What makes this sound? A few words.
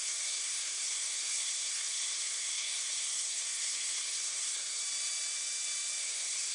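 power ratchet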